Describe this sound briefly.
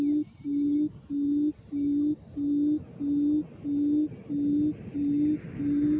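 Recorded quail call played through a loudspeaker as a trapping lure.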